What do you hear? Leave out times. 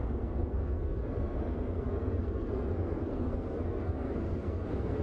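Diesel railcar running over a viaduct, with road traffic beneath.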